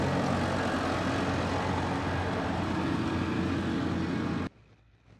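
Diesel engine of a farm tractor with a front loader running steadily close by; the sound cuts off abruptly near the end.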